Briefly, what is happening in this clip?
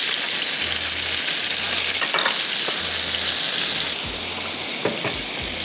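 Chicken pieces sizzling steadily as they sear in oil in a nonstick frying pan, with a few sharp clicks of metal tongs against the pan as the pieces are turned.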